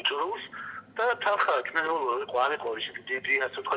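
Speech only: a man talking in Georgian over a telephone line, with the thin, narrow sound of a phone call.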